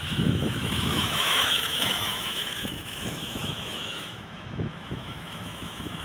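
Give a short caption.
HPI Apache radio-controlled truck running over a dirt track, getting louder and fainter as it passes.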